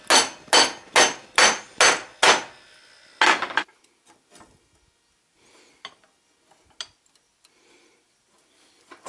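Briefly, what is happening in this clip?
Hand hammer striking red-hot iron clamped in a blacksmith's vise, bending up the ears of a forged door-knocker back plate.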